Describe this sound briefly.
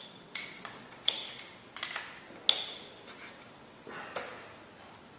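Sharp metallic clinks and taps, about ten at irregular intervals, each with a short ring. This is an 11 mm wrench working against the motorcycle's rear brake caliper bracket.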